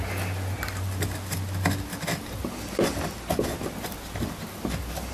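Small clicks and taps of metal being handled as a Motobecane Mobylette cylinder is worked down over the piston, the rings squeezed by hand into the bore; one sharper click about two and a half seconds in.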